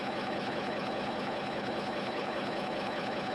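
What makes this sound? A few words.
buzz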